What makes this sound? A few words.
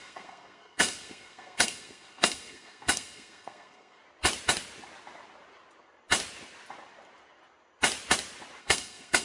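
carbine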